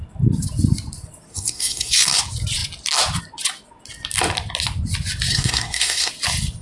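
Protective wrapping being peeled off a new smartphone and crinkled in the hands: irregular rustling with a few sharp crackles, the loudest about two and three seconds in.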